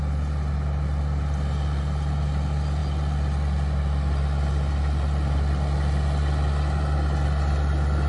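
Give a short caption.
Heavy diesel engine of construction machinery running steadily with a low, even hum.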